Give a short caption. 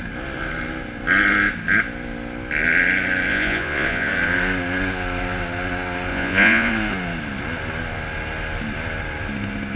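Honda CRF150R dirt bike's single-cylinder four-stroke engine running under way, its pitch dropping and climbing again several times with throttle and gear changes.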